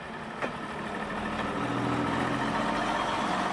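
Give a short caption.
Derby Lightweight diesel railcar passing close by.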